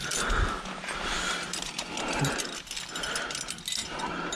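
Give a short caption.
Climbing hardware clinking and jangling: carabiners and other metal gear knocked together and clipped while a belay anchor is built.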